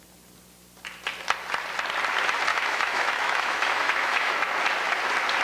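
Audience applauding in an auditorium: a few scattered claps about half a second in, quickly building into steady applause.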